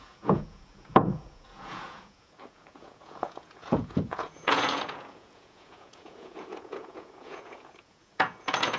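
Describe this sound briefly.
Hammer striking nails into wooden porch deck boards.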